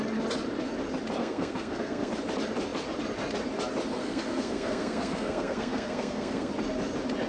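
Chicago Rapid Transit 4000-series electric rapid-transit car running along the track, heard from inside the car: steady wheel-on-rail rumble with clickety-clack from the rail joints. A low traction-motor hum fades out about half a second in.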